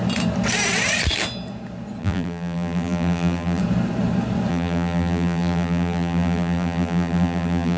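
Chainsaw engine parts handled on a workbench as the bare cylinder is picked up. There is a short metallic clatter with a sharp click about a second in and one more click a second later, then a steady low background hum.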